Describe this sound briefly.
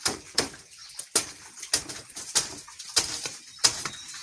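A sharp knife chopping a banana stem into small pieces on a wooden log.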